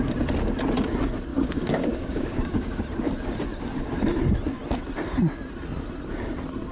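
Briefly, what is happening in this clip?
HPC Trailblazer electric mountain bike ridden over a rocky dirt trail: tyres rumbling over dirt and stones, with frequent sharp knocks and rattles from the bike as it bounces over rocks.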